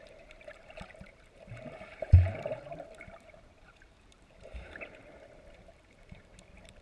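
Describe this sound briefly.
Water heard underwater through a camera's waterproof housing: muffled sloshing and bubbling that swells and fades as swimmers stroke past, with scattered clicks.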